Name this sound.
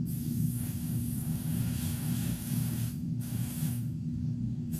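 paint sprayer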